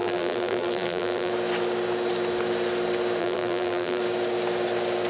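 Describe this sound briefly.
A scalpel slicing a whitetail deer's hide free of the membrane and meat, heard as faint scattered ticks and crackles.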